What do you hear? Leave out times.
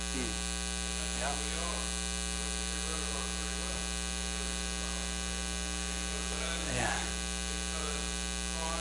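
Steady electrical mains hum on the recording, a low buzz with many evenly spaced overtones. Faint, distant voices come through it now and then.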